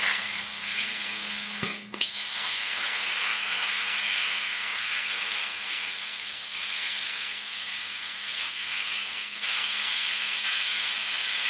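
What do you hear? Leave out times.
Plasma cutter arc cutting a welded-on steel leaf spring pad off an axle tube.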